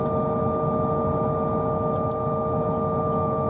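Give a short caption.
Cabin noise of a Bombardier CRJ900 taxiing, with its rear-mounted GE CF34 jet engines at idle.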